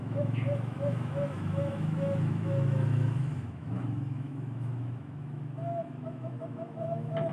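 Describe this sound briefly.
Bangkok-strain zebra dove (perkutut) cooing.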